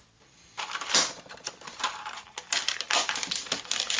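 Clear plastic blister pack crackling and clicking as it is cut open with a snap-off utility knife and pried apart, a rapid run of sharp crinkly clicks starting about a second in.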